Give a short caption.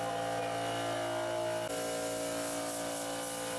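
Air-fed spray gun hissing over a steadily running air compressor while the coating is sprayed on; the drone changes abruptly a few times.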